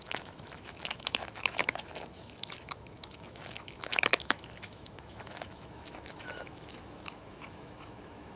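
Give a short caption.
Kittens crunching dry cat food kibble close to the microphone.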